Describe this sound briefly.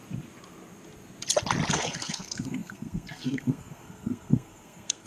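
Water splashing and sloshing beside a kayak.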